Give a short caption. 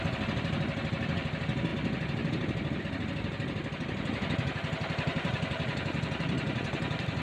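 Small engine of a motorized outrigger fishing boat (bangka) running steadily while the boat is under way, with a fast, even beat.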